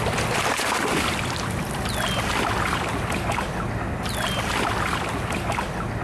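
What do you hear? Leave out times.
A hooked smallmouth bass thrashing and splashing at the surface close to the bank in several short bursts while it is played in and landed.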